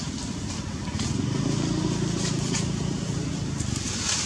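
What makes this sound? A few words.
vehicle engine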